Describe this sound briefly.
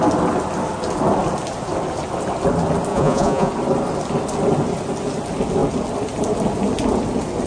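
Heavy rain falling steadily.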